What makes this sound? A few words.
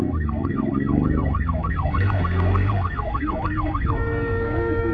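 siren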